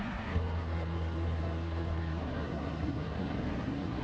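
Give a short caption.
Fendt 942 Vario tractor running steadily under load as it drives an 8 m Kuhn HR 8040 power harrow, whose rotors churn through the soil.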